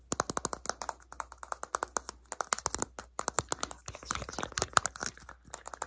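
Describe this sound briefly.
Fingernails tapping and scratching fast on a round white plastic lid close to the microphone.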